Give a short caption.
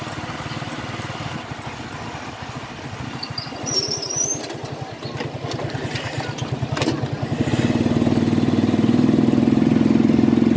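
Motorcycle with sidecar running along a street.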